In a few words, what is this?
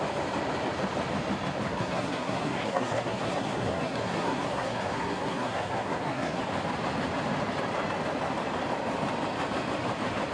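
freight train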